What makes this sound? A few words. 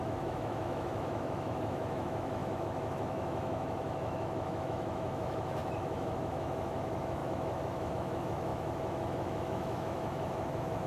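train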